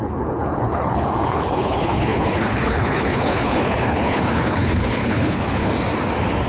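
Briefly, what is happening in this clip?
A vehicle passing by.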